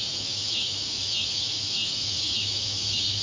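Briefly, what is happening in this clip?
Cicada singing.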